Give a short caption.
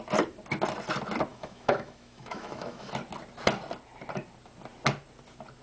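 Handling noise: a few clicks.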